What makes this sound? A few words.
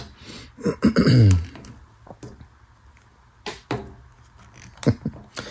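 piston ring pliers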